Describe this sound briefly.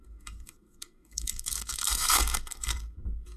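Hockey trading cards handled and flipped through by hand: light clicks and flicks.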